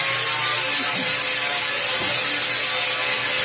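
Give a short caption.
Angle grinder with an abrasive disc running steadily against the edge of a stainless steel sheet: a constant motor whine under a harsh hiss of abrasive on steel.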